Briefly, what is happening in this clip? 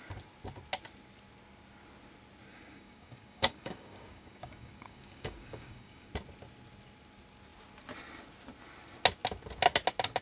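Scattered sharp clicks and taps over a quiet indoor background.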